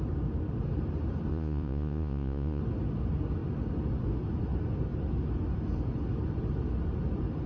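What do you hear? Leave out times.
Steady low rumble of engine and airflow inside the cabin of an Airbus A220-300 descending on approach, its Pratt & Whitney PW1500G geared turbofans running. A few faint clicks come through now and then.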